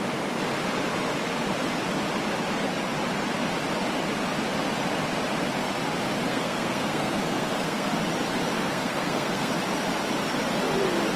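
Creek rapids rushing steadily over and between smooth boulders, a dense, even sound of white water.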